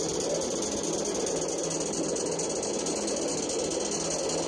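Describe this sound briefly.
3.5-inch gauge LBSC Juliet live steam locomotive running along the track: a rapid, steady chuffing of its exhaust mixed with wheels rattling on the rails, over a steady hiss of steam.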